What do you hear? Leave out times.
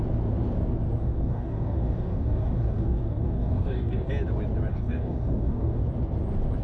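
Steady low drone of a lorry's engine and tyre and road noise heard inside the cab at motorway speed.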